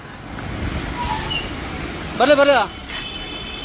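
Motor vehicle noise on a street, swelling from about half a second in, with a man's voice calling out briefly past the middle and faint high steady tones near the end.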